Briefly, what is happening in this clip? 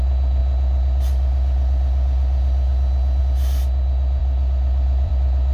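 EMD 710 two-stroke diesel engine of an SD70LC locomotive idling steadily after start-up, with a deep, even rumble.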